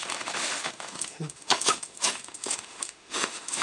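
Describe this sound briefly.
Wrapping paper crinkling and ripping as a dog tears open a gift, a dense run of irregular crackles and tears.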